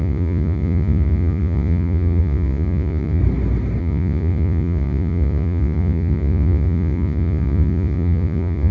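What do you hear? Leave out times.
Hotpoint SUTCD97B6PM condenser tumble dryer running mid-cycle: the motor and drum turning with a steady low rumble and hum that does not change.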